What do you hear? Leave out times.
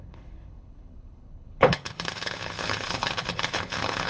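MIG welding on car body steel: the arc crackling and sizzling in four short runs with brief pauses between, as a repair panel is welded into the outer B post.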